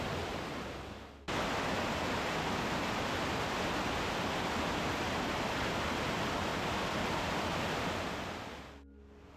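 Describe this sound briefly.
Rushing white water of a small waterfall cascading down a rocky mountain beck, a steady hiss and splash.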